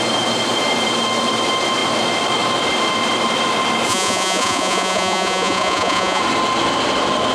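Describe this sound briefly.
A Keihan 6000 series electric commuter train pulling in and slowing to a stop at the platform, with steady rail rumble.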